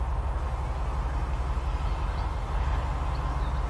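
Class 70 diesel locomotive's V16 engine giving a low, steady, evenly pulsing rumble as it runs slowly forward while shunting.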